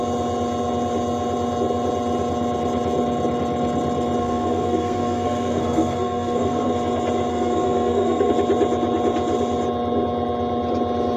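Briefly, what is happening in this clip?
Vevor mini metal lathe running steadily, its motor and gear drive giving a constant whine while the cutting tool turns down a small nitro-engine cylinder sleeve.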